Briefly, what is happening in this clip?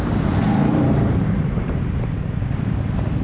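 Motorcycle engine running while riding, its pitch rising and falling several times as the rider speeds up, slows and changes gear, over a steady low rumble of wind on the microphone.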